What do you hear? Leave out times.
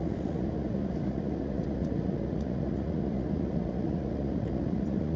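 Steady low hum of a car's running engine and air-conditioning fan, heard from inside the cabin, with a few faint ticks.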